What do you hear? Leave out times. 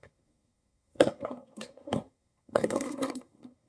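Plastic-capped felt-tip markers dropped one at a time into a small plastic pen holder: an irregular string of sharp clicks and clatters as they hit the bottom and each other.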